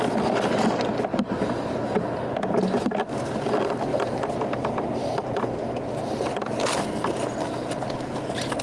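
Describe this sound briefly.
Rustling and handling noise on a rifle-mounted camera, with many scattered sharp clicks and knocks.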